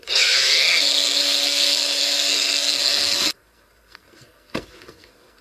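Electric angle grinder with a cutting disc spinning up with a rising whine, then cutting into the floor with a loud, steady grinding noise that stops abruptly about three and a half seconds in. A few faint knocks follow.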